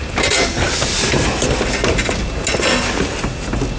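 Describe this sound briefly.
Metal socket wrench and nuts clinking and clicking as the brake booster's firewall mounting nuts are undone under the dash.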